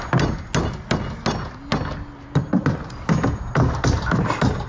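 Hand hammer driving nails into wood: quick, even strikes about three a second, with a brief pause about two seconds in.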